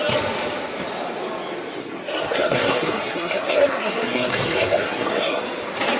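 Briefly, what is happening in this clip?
Dull thuds of kicks and punches landing and feet hitting the mat several times during a kickboxing bout, under voices calling out from the crowd and corners, echoing in a large sports hall.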